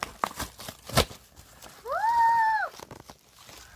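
Paper padded mailer envelope being torn open and crinkled by hand, with a sharp rip about a second in. Midway a child lets out one high, arching exclamation about a second long, the loudest sound, before the crinkling goes on faintly.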